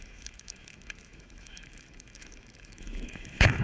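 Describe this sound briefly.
Sled sliding fast over snow, with scraping and crackling against the camera.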